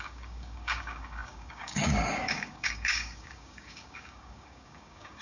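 3D-printed plastic motor parts being handled and fitted together: a few separate plastic clicks and taps, the loudest a dull knock about two seconds in, then a sharp click a second later and another near the end.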